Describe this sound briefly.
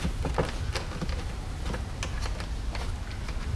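Irregular light clicks and taps of hands handling a plastic old-work electrical box and 12-2 Romex cable, over a low steady rumble.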